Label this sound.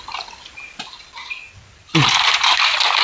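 fish splash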